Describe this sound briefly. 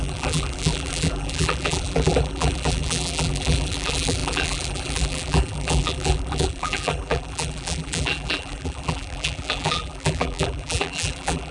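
Two Chinese cleavers chopping cooked chicken on thick round wooden chopping blocks.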